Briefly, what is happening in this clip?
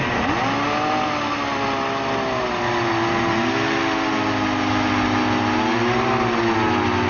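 Gas-powered ice augers' small engines running at high revs as they bore holes through river ice, more than one at a time. The engine pitch sags and climbs again several times as the bits bite into the ice and break through.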